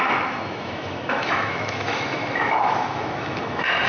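Spiked shoes stepping on a wet epoxy floor coating: three sudden knocks a second or more apart, each fading out.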